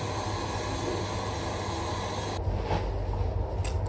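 A steady hiss that cuts off abruptly about two and a half seconds in, followed by a few faint clicks.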